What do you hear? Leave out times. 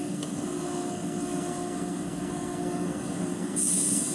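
Automatic car wash tunnel machinery running with a steady mechanical hum.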